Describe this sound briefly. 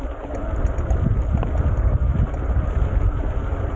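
Wind buffeting the bike-mounted microphone while an electric bike's knobbly tyres roll over a stubble field.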